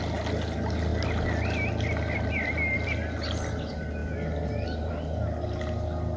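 Small birds singing and chirping in short warbling phrases over a steady low hum.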